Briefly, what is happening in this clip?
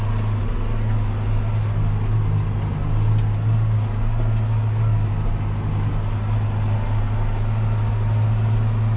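John Deere 6140M tractor's diesel engine running steadily under load, heard inside the cab while it pulls a tine cultivator through the soil.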